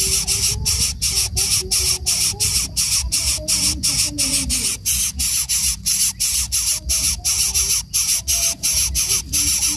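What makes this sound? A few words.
coucal chick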